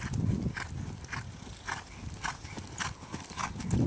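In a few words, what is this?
horse hooves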